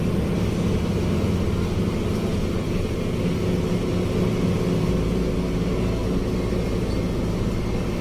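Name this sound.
bus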